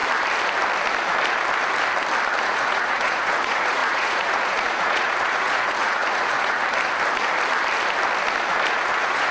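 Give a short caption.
Audience applauding steadily and at an even level throughout, a dense, continuous clapping.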